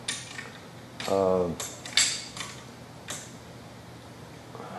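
Small wrenches clicking and clinking against the adjustable tappets of a Ford Model T engine as the lifters are screwed all the way down for valve clearance: a handful of separate metallic clinks, with a short voice sound about one and a half seconds in.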